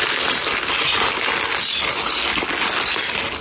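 Plastic mailing bag and silvery foil-like wrapping crinkling steadily as they are pulled open and handled.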